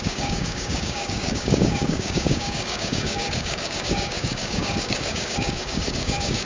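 Surgical suction tip slurping and crackling irregularly as saline irrigation fluid is drawn out of the nasal sinuses. Under it is a faint short beep repeating about every two-thirds of a second.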